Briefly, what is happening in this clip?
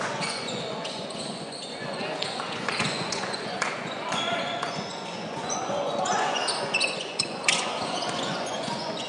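Live indoor basketball game sound: a basketball bouncing on a hardwood court, with short sharp knocks and squeaks, under the calls and chatter of players and spectators, echoing in a large gym hall.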